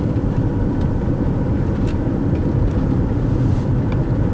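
Steady low road and engine rumble of a car driving along a paved road, heard from inside the cabin.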